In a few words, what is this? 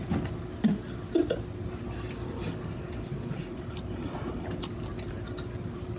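person eating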